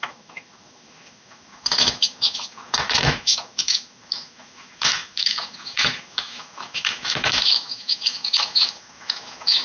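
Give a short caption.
A paper strip being folded, creased and pressed flat by hand: crinkling, crackling paper in several long bursts.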